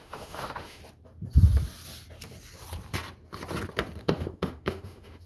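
Sheets of paper rustling and crackling as a stack of folded paper signatures is lifted, flexed and turned over by hand, with a dull thump about one and a half seconds in.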